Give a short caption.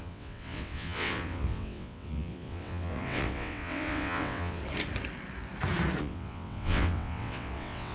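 BMX bike dropping in on a quarter-pipe ramp.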